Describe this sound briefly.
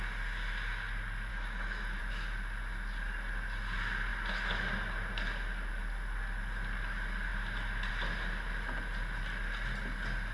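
Steady hum and hiss of an indoor ice rink, with faint scattered clicks of sticks and pucks in the distance.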